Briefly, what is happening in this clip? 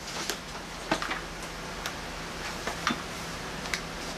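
Pages of a book being handled and turned.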